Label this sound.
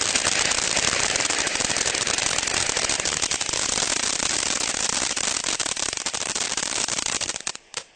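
firework fountain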